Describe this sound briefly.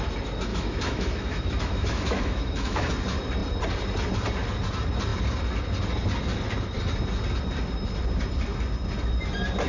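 Freight train of tank cars rolling slowly past: a steady low rumble of wheels on rail, frequent clicks and clanks as the wheels cross rail joints, and a thin, high, steady wheel squeal.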